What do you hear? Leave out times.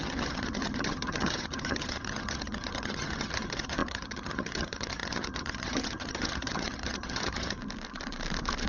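Bicycle rolling over a bumpy grass path: a steady rumble of tyres with a dense, irregular rattle of the bike and camera mount.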